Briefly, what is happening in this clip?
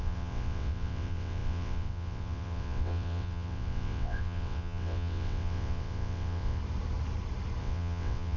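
Piper PA-28-236 Dakota's Lycoming O-540 six-cylinder engine and propeller droning steadily, heard inside the cabin on final approach.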